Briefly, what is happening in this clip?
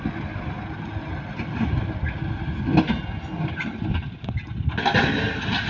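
John Deere tractor's diesel engine running steadily under load, pulling a disc plough through dry soil, with scattered knocks and clatter from the discs and clods.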